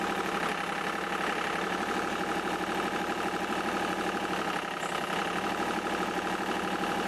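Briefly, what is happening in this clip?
1996 Ditch Witch 3500 trencher's diesel engine running steadily at a constant speed while its backhoe is worked.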